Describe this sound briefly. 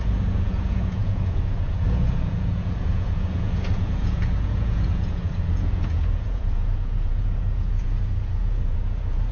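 Freightliner 122SD dump truck's diesel engine running with a steady low drone, heard from inside the cab as the truck moves across a dirt site, with a few faint light clicks.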